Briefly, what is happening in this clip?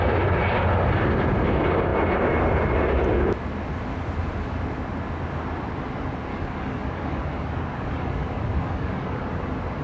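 Jet airliner engines, an Airbus A320's, growing louder and running loud as the plane moves along the runway.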